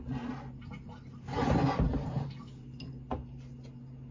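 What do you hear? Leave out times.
Kitchen handling sounds: metal tongs and ceramic dishes clinking and knocking, and dishes set down on a stone counter, over a steady low hum.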